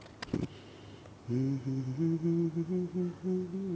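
A man humming a short tune of a few held low notes, starting about one and a half seconds in. Before it, two brief clicks.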